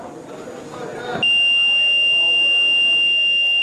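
Match timer buzzer sounding one loud, steady high tone for about two and a half seconds, starting about one and a half seconds in and cutting off suddenly: time is up in the grappling match. Shouting voices come before it.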